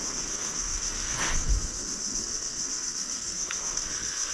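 A steady, high-pitched chorus of insects, with a short click and a soft low knock about a second in.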